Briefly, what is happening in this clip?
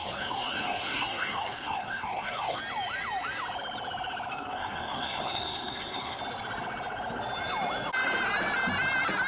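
A warbling siren.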